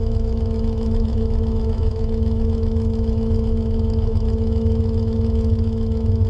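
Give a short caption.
Chevrolet S-10's engine idling steadily, a strong low rumble with an even hum that holds one pitch throughout.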